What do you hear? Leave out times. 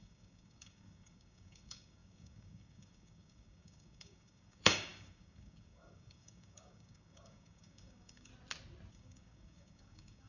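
Wood fire crackling in a fireplace: scattered pops and snaps over a faint low hum.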